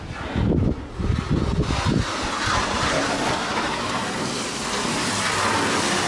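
Garden hose spray nozzle spraying water onto the bare steel bed of a pickup truck: a steady hiss of spray that builds from about one and a half seconds in. Before it, a few low rumbling thumps.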